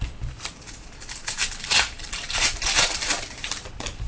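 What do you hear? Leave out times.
Foil wrappers of Panini basketball card packs crinkling and crackling in repeated bursts as packs are torn open and the cards inside handled.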